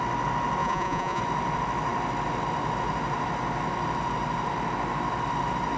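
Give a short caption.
Steady rushing hiss of a gas torch flame burning, with a constant whistling tone in it, used for heat-anodizing titanium dice.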